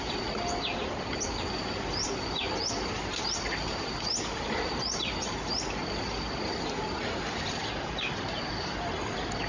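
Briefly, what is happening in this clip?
Birds chirping.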